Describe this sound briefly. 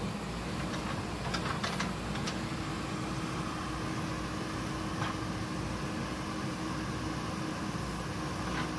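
JCB backhoe loader's diesel engine running steadily under load as the backhoe digs in wet mud, with a few short knocks from the arm and bucket.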